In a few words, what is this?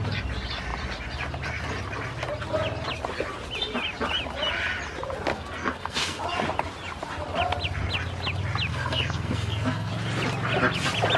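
duckling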